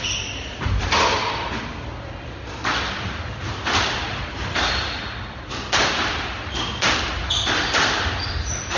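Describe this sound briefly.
A squash rally.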